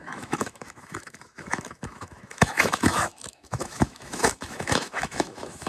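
Cardboard shipping box being pulled open by hand: irregular crackling, scraping and tearing of the cardboard flaps, loudest about halfway through.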